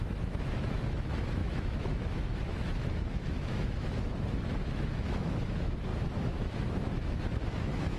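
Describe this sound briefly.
Steady wind rushing over the microphone of a camera riding on a radio-controlled Twin Otter model plane in flight. The rush is even and heaviest in the low end.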